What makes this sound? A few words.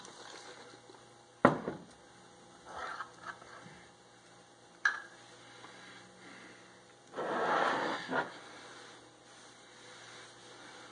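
liquid sloshing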